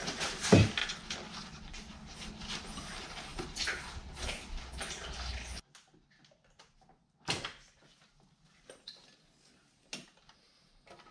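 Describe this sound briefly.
Metal hand tools and engine parts clinking and clattering as the top of the engine is taken apart by hand. The first part is busy, dense clatter.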